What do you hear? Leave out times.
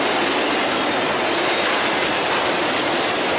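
Freight train of enclosed autorack cars rolling past close by.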